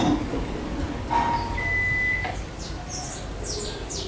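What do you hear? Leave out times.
Outdoor garden ambience.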